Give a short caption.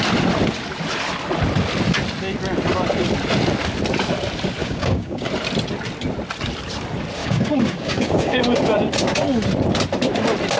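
Wind and water noise on an open fishing boat while several anglers reel in fish, with clicks and knocks from rods and reels.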